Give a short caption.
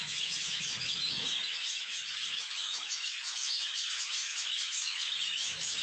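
Budgerigars chirping and squawking in a dense, unbroken high-pitched chatter.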